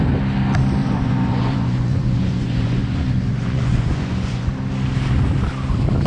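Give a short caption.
A small wooden boat's motor running steadily under way, with wind buffeting the microphone.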